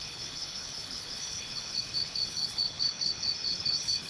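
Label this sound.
cricket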